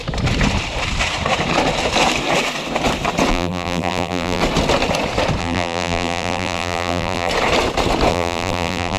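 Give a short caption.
Mountain bike rolling fast down a rough dirt trail: tyres on dirt and leaf litter, with the bike rattling and clattering over bumps in quick, irregular knocks.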